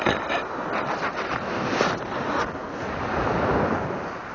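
Surf washing on the shore, with wind on the microphone; the surf swells up about three seconds in and then eases.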